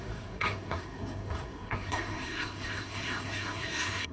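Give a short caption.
Wooden spoon knocking and scraping against a small metal pan while red pepper powder is stirred into foaming, sizzling melted butter.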